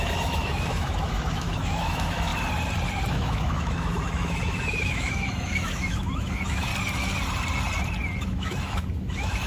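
An amphibious RC car's electric drive motors whine as it paddles through pond water. The whine rises and falls in pitch with the throttle and briefly drops out a few times. A steady low rumble of churning water sits underneath.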